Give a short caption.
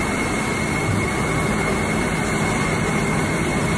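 Two-colour injection moulding machine running through its cycle: a steady loud machine drone with a thin high whine over it, broken by a few short knocks.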